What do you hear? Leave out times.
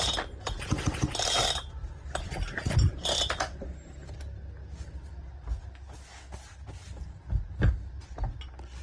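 Clatter and scraping from an old two-stroke chainsaw being handled and worked on by hand: several short, loud bursts of plastic and metal noise with smaller clicks between them.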